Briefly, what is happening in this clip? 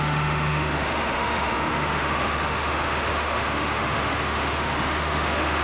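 Diesel engines of a Cat telehandler pushing chopped corn silage and a John Deere tractor packing the silage pile, running steadily with the engine note shifting several times.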